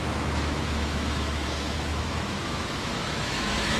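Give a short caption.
Street traffic: a vehicle engine running nearby.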